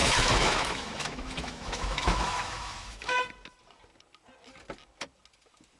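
Low-speed head-on collision between two Volkswagen Caddy vans: a sudden loud crunch and scraping that fades over a couple of seconds, with a sharp knock partway through. A short car horn toot follows a little over three seconds in.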